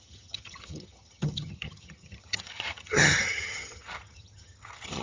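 Hamadryas baboons close by: scattered small scuffs and clicks of movement on sandy ground, with one short, harsher, louder sound a little after three seconds in.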